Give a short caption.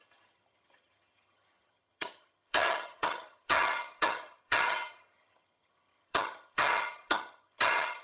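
Hammer blows on a steel bearing and seal driver, driving a chrome oil filler tube into an interference-fit hole in an aluminium intake manifold.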